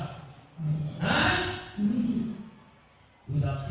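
A woman lets out a loud, breathy gasping cry into a close microphone, followed by a short low moan; a man's speech resumes near the end.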